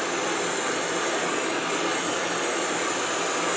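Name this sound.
gas torch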